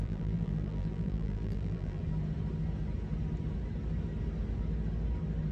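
Steady low rumble with a faint hum: unbroken background room noise, with no distinct events.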